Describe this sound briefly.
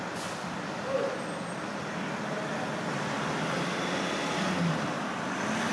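Military convoy of jeeps and pickup trucks rolling slowly along a city street: a steady hum of engines and tyres.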